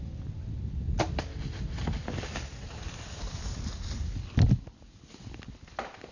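A 75-pound bow is shot at a whitetail buck: one sharp crack of the string and arrow about four and a half seconds in, the loudest thing here. Before it there is a low rumble with a light click about a second in, and a smaller click comes about six seconds in.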